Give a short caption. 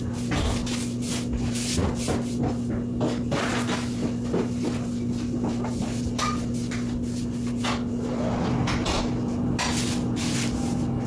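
Wide flat paintbrush laying paint onto a side table: a run of quick taps and light clicks from the brush strokes, with a few louder knocks.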